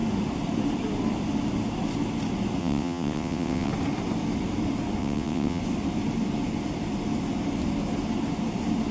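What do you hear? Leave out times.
Steady low rumble inside the cabin of a Boeing 777-300ER taxiing, its GE90 engines at idle, with a faint steady hum above it.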